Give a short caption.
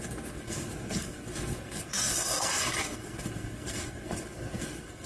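A metal spoon stirring raw shrimp in a stainless steel mixing bowl, coating them in dry spices and cornstarch for a marinade.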